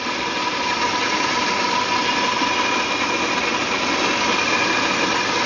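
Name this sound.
e-rickshaw motor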